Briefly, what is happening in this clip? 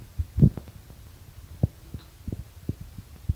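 A puppy gnawing and pawing at a red toy on a tile floor: irregular dull thumps and short taps.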